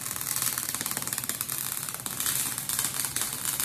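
MIG (gas metal arc) welder arc burning with the wire feed speed set way too fast, heard as a loud, rapid crackle of clicks; this sound is the sign of too fast a wire speed, which makes the weld run cold.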